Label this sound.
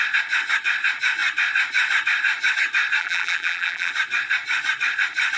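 model train sound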